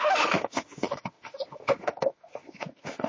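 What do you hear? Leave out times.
Small cardboard box being opened and handled, and a baseball sealed in a plastic bag drawn out of it: irregular rustling, scraping and crinkling of cardboard and plastic.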